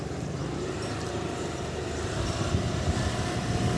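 Motor scooter running while being ridden, a steady engine and road noise with low wind rumble on the microphone; a faint steady whine comes in about halfway through.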